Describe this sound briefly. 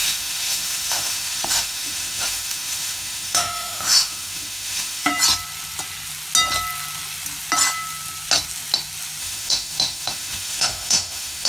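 Potato pieces frying in a pan with a steady sizzle, while a spatula stirs them and clinks against the pan. Some clinks ring briefly.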